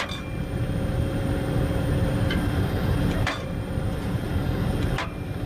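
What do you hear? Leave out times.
Four sharp metallic strikes at uneven gaps as the hydraulically lifted 60-pound hammer of a dynamic cone penetrometer drops onto the steel rods, driving the cone into the subgrade, over a steady mechanical hum. Few blows are needed here because the test shows weakened, mushy subgrade soils under the concrete.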